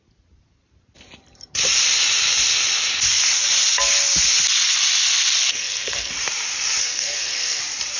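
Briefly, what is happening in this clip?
Butter and steaks sizzling in a cast iron skillet over a rocket log stove. The sizzle comes in several stretches, louder and quieter, breaking off briefly a few times, with a few clicks in between.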